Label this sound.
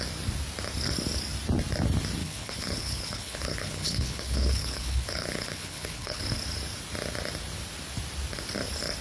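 cat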